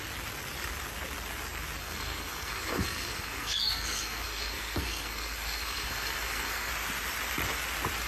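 Steady hiss of light rain falling, broken by four sharp knocks and a couple of short bird chirps.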